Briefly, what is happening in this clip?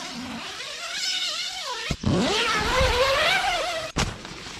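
Tent door zipper being unzipped in two long pulls: a rasping buzz that rises and falls in pitch with the speed of the pull.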